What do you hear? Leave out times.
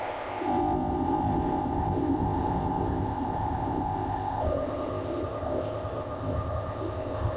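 Metre-gauge GFM electric train running: a steady rumble as the railcar approaches.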